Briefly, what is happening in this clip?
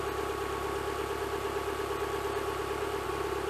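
Ford car engine idling steadily as it warms from a cold start to full operating temperature on fresh 15W-40 oil after an engine flush, running quietly.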